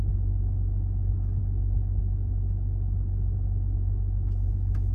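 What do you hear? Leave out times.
Steady low rumble of a Range Rover idling, heard inside the cabin, with a few faint clicks of fingers tapping the touchscreen.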